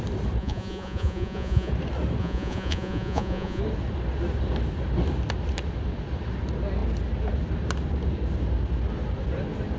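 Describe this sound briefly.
Passenger express train running at speed, heard from an open coach doorway: a steady, loud low rumble of wheels on rails.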